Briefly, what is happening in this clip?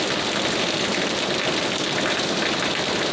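Steady rain falling on the leaves of dense broadleaf trees, heard as an even hiss with many fine drop ticks.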